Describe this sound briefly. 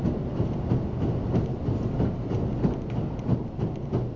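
Steady low rumble of a fast passenger train running on the rails, heard from inside the carriage, with scattered light clicks and rattles over it.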